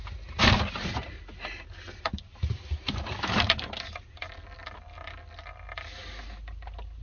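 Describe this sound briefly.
Cat playing inside a bag: repeated crinkling and rustling with scattered small clicks.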